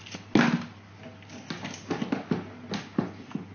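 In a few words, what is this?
footsteps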